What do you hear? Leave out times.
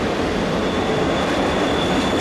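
Cars of a long CN freight train rolling past, a steady rumble of wheels on rail with wheel squeals coming and going in shifting high tones.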